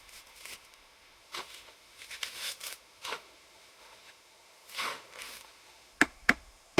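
Dry coconut husk being torn apart by hand, its coir fibres ripping in short, scratchy bursts. Near the end come three sharp knocks in quick succession, the loudest sounds.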